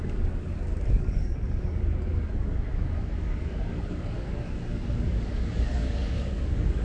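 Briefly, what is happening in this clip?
Busy city street at night: a steady low rumble of traffic.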